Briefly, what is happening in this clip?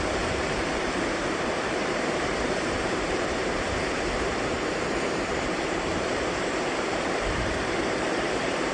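Steady rush of stream water pouring over a low weir.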